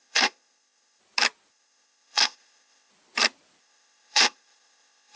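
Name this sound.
ticking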